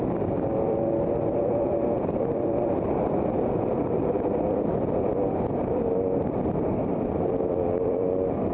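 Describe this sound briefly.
Trail motorcycle engine heard from the rider's helmet camera.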